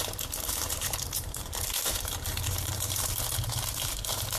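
Thin plastic packaging bag around a phone charger crinkling as it is handled, with one louder crackle about two seconds in.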